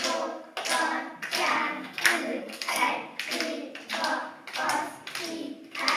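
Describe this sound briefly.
A group of young children clapping their hands together in a steady, quick rhythm while singing a rhyme in time with the claps.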